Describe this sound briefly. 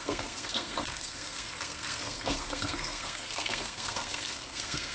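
Tap water running into a metal bowl of leafy greens in a stainless steel sink, with small splashes and clicks as hands rub the leaves clean.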